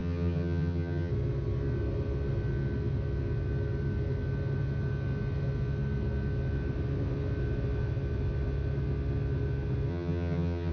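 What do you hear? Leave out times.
Boeing 757-200 cabin noise: the jet engines and airflow make a steady, even rumble with a few constant whining tones on top, heard from inside the cabin.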